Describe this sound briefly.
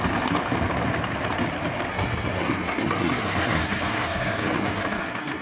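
OO gauge model trains running on the layout's track.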